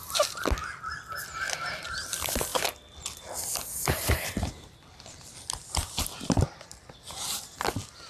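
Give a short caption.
Crinkling and rustling of yellow sticky-trap sheets and their packaging as they are handled and tied onto a plant: scattered clicks and short crackling bursts.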